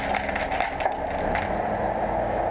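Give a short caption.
Tipper lorry unloading 40–160 mm river pebbles: a continuous rattling rush of stones sliding off the raised bed onto the growing pile.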